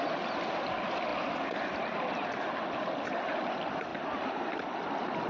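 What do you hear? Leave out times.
Shallow river water rushing steadily over rocks.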